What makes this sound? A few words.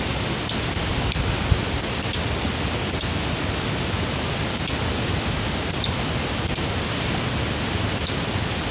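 computer mouse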